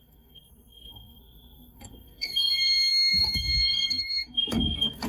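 Smoke alarms still sounding after the fire alarm panel has been silenced. They give faint, broken high-pitched beeps, then about halfway through a loud, shrill alarm tone for about two seconds. A few handling knocks come near the end.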